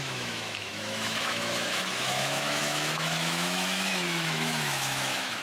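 Toyota Land Cruiser 70-series 4x4 engine pulling through deep mud under load: the revs drop at the start, climb over the next few seconds, and fall again near the end.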